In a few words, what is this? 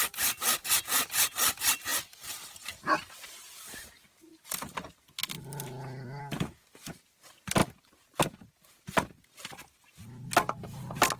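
hand saw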